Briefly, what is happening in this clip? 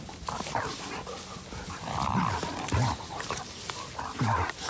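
Two puppies play-fighting in grass: scattered short dog noises and scuffling.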